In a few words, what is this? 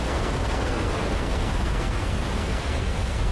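waterfall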